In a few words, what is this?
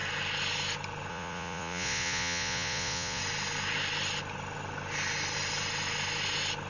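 airbrush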